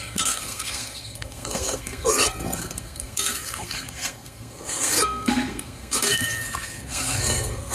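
Perforated steel skimmer scraping and knocking against a metal cooking pot and a steel bowl while boiled raw mango pieces are scooped out of the water and tipped into the bowl: about six sharp clinks, several with a brief metallic ring.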